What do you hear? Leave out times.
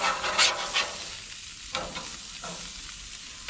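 Sea bass fillets sizzling on hot gas-grill grates, a steady high hiss.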